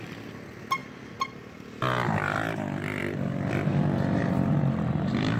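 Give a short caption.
Dirt bike engines.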